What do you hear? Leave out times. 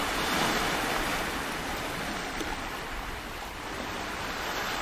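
Sea surf washing in.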